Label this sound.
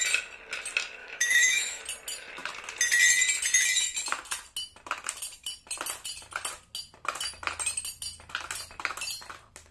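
marble run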